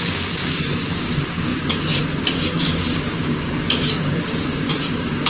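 Frog meat and vegetables sizzling in a pan while being stir-fried, with a cooking utensil scraping and knocking against the pan several times.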